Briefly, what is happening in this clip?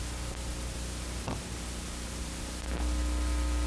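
Steady electrical hum and hiss with a few sharp clicks.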